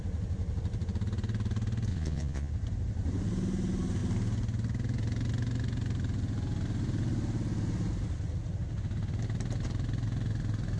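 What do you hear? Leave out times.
Quad bike (ATV) engine running while being ridden, the throttle opening and easing off so the engine note swells and drops back several times.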